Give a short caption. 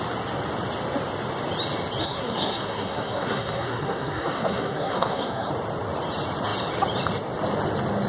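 Chickens clucking over a steady rustling noise.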